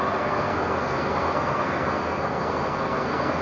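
Farm tractor engine running steadily.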